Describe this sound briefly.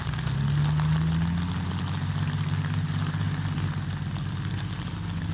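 Dump truck's diesel engine idling.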